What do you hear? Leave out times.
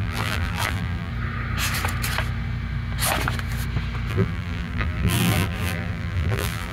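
Pages of a small paperback book being flipped by hand: faint papery rustles and light flicks.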